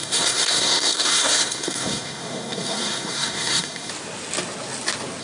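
Plastic wrapping around a doll rustling and crinkling as it is handled and unwrapped by hand, with a few sharp crackles spread through.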